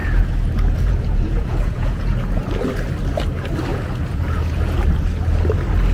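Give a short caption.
Kayak paddles dipping and splashing in calm sea water, over a steady low rumble.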